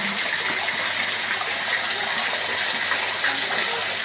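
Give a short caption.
Water from a small homemade rock waterfall splashing steadily over stones into a shallow pool.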